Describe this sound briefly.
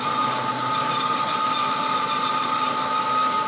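Bomar Individual 510.330 GA automatic horizontal metal-cutting bandsaw running, a steady machine hum carrying two high steady tones over a hiss.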